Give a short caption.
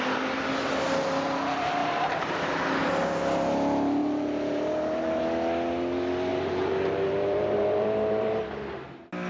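BMW E46 M3's straight-six engine and aftermarket exhaust under hard acceleration, the engine note climbing steadily with the revs. There are two such runs.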